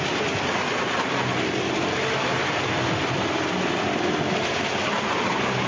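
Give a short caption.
Small cars and a motorcycle driving round the wooden wall of a well of death: a loud, steady din of engines running hard, mixed with the rumble of tyres on the planks.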